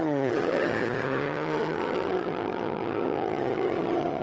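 Racing motorcycle engine dropping from a rev right at the start, then running at a steady, slowly rising note as the bike pulls out of its pit box and away down the pit lane.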